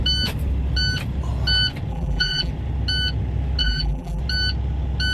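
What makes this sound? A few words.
backup alarm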